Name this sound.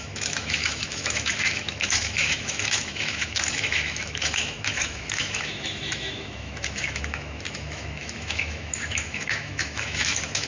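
clam shells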